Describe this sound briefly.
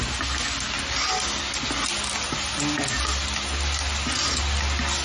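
Chopped garlic sizzling faintly in hot oil in a nonstick pot while a spatula stirs and scrapes it.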